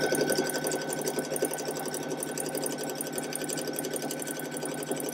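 Electric sewing machine stitching a seam through two strips of quilting cotton at a steady fast pace. The motor whines under a rapid, even needle clatter, and the machine stops right at the end.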